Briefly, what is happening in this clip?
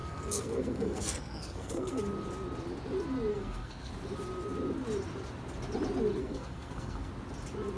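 Domestic pigeons cooing continuously.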